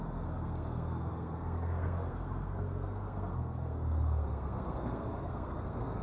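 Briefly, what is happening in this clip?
City street traffic: motor vehicles running and passing, with a steady low engine rumble that rises and falls.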